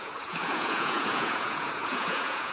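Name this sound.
birdsong and waves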